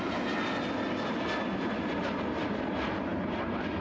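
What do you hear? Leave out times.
Boeing 737-800's two CFM56-7B turbofan engines at takeoff thrust as the airliner lifts off and climbs out.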